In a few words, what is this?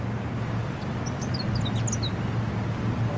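engine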